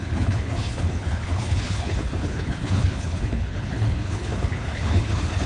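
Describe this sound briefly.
BNSF intermodal freight train rolling past: a steady, loud rumble of cars with a running clickety-clack of wheels over the rail joints.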